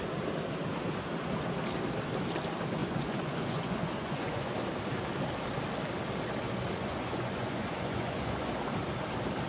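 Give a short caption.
Shallow mountain stream running steadily over gravel and stones.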